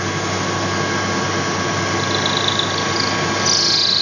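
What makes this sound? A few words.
milling machine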